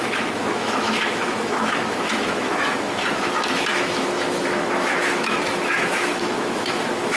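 Cat pawing at the bottom edge of a kitchen cabinet door: irregular light scratches, clicks and taps of claws on the door and of the door against its frame, over a faint steady hum.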